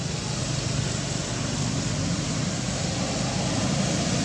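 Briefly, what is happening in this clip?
Insects buzzing steadily.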